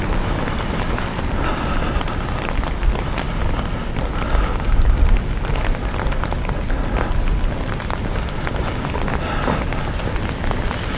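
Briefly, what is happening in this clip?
Street traffic noise with a steady low rumble.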